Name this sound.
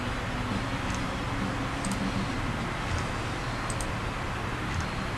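computer mouse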